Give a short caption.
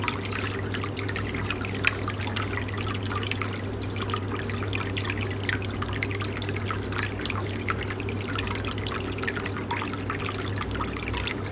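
Water trickling and dripping as an aquarium filter returns water to the tank, a dense, continuous patter of small splashes over a steady low hum.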